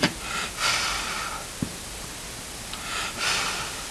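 Two sharp clicks about half a second apart near the start and a lighter knock a second and a half later, from a small lighter and a USB drive being handled on a tabletop, with soft hissing sounds of about a second each in between.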